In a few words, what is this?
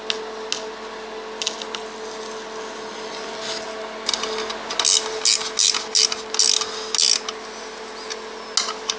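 hardware handling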